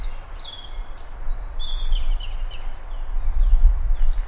Marlotpad, Den Haag, Nederland - Bi9rd at the Marlot Park
Birds at the Marlot PArk. Recorded with a Tascam DR100-MK3
23 April, 13:31